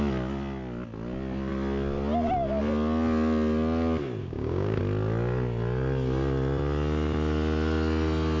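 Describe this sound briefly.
Dirt bike engine revving up and down continuously under load, its pitch rising and falling with the throttle.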